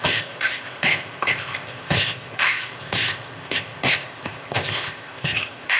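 A steel spoon stirring a thick, cooled mix of fried shallots, tomato and spice powder in a pan, off the heat. It scrapes and knocks against the pan in irregular strokes, about two a second.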